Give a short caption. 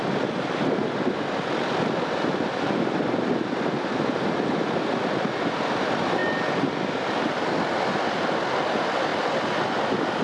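Piper Cherokee Six single-engine piston engine and propeller running at taxi power, a steady drone heard from inside the cabin.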